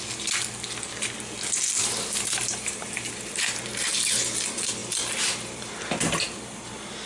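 Lemon halves squeezed by hand over a small metal mesh strainer: irregular wet squishes and crackles of juice and pulp, with light clicks of a knife working the fruit and a sharper knock about 6 seconds in.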